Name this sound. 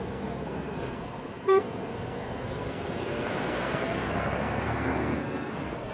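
road traffic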